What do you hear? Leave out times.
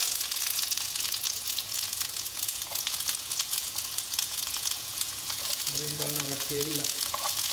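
Sliced red onions sizzling as they fry in oil in a non-stick frying pan, stirred with a spatula.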